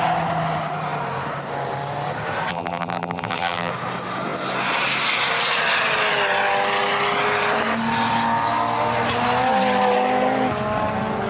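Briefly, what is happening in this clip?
Drift cars sliding sideways through a corner, engines revving up and down and tyres squealing and skidding as the rear wheels spin and smoke.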